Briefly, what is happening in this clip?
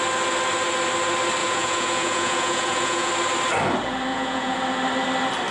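Metal lathe running under power with a steady gear whine as it turns a small metal shaft.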